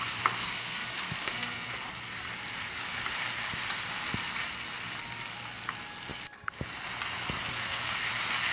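Chicken in tomato masala sizzling gently in oil in a pot, a steady faint hiss with small scattered pops and ticks; the sound drops out briefly about two-thirds of the way through.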